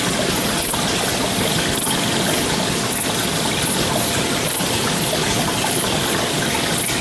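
Water trickling and lapping gently, a steady wash of sound with small splashy ticks scattered a couple of times a second.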